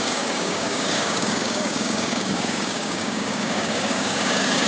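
Busy street noise: motorcycles and scooters running past amid the mixed chatter of a crowd, as a steady dense din.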